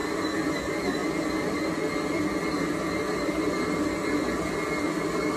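Electric stand mixer kneading bread dough: a steady motor hum with a constant high whine, even throughout.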